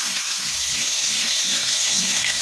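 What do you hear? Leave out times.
Pounded spice paste sizzling as it fries in hot oil in a wok, stirred with a spatula, with a few short knocks of the utensil against the pan.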